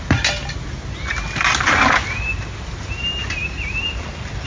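Coconuts being snapped off a coconut palm with a long pole: a sharp crack, then about a second and a half later a short rustling crash.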